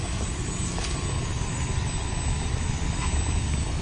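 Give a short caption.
Small electric motors of a radio-controlled foam model plane running on the ground, their whine rising and falling several times as the throttle is worked, over a steady low rumble of wind on the microphone.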